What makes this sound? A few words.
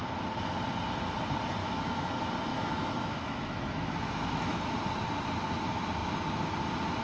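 garbage truck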